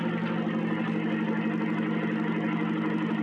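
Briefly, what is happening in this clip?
A fishing trawler's engine running steadily: a low, even drone that does not change in pitch.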